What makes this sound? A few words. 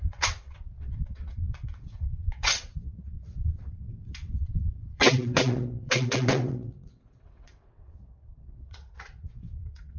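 shotgun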